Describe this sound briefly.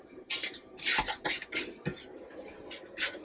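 Spatula scraping down the sides of a stainless steel stand-mixer bowl of creamed butter and sugar.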